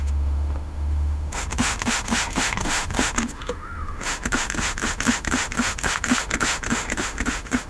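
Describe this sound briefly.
Hand tool scraping back and forth on wood.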